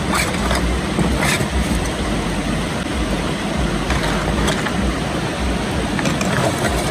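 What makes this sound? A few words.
river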